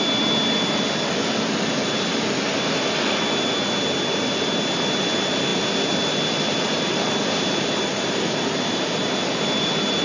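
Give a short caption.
Steady roar of a biomass power plant's bubbling fluidized bed boiler furnace in operation.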